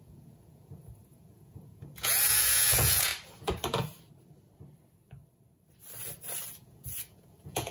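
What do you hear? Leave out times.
Cordless drill boring holes through white plastic conduit.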